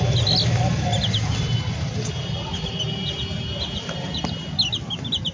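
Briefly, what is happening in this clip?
Young chicks peeping in short high cheeps.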